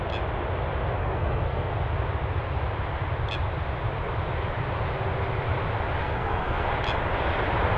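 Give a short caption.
Boeing 747 freighter landing: a dense, steady jet-engine noise with a deep rumble as it flares and touches down.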